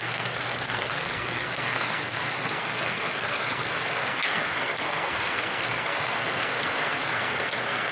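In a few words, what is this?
rain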